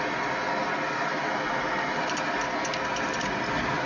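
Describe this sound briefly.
Hydraulic forging press's electric motor and pump running steadily.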